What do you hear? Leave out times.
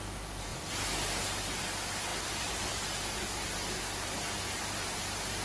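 WashTec gantry car wash running over a car: a steady rush of water spray and spinning brushes over a low motor hum.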